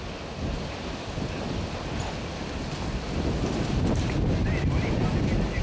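Wind rumbling on an outdoor microphone, stronger from about halfway through.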